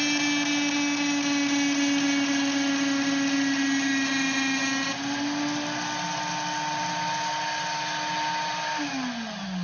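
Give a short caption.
Flex-shaft rotary tool running with a steady high whine while its ball-shaped cutter grinds a workpiece turning in a mini lathe's chuck.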